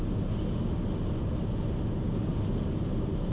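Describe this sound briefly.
Steady driving noise of a car cruising at motorway speed: tyre and road noise with a low engine hum, even throughout.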